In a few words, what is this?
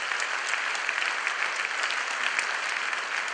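applause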